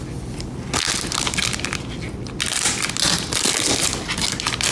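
Trading card pack wrapper being torn open and crinkled in the hands, in three short bursts of crinkling.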